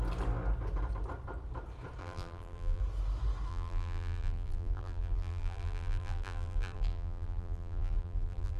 berlin: eichenstraße - the city, the country & me: squeaking boat
squeaking ship, waves lapping against the quay wall, passing motorboats
the city, the country & me: october 5, 2014